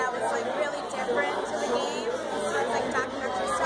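Many people talking at once: steady, overlapping crowd chatter at a party.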